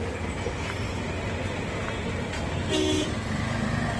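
Steady low rumble of road traffic, with one short vehicle horn honk about three seconds in.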